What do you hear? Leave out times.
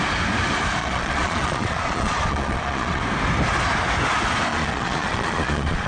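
Electric freight train, an E483 locomotive hauling container and tank-container wagons, approaching and passing at speed.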